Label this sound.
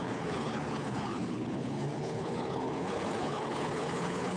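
motorcycle engine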